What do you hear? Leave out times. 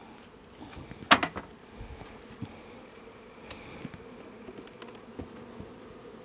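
Honeybees buzzing steadily in a thick cloud around an opened hive. About eight sharp knocks of hive boxes and a hive screen being lifted and banged down as the bees of a queenless, drone-laying-worker colony are shaken out.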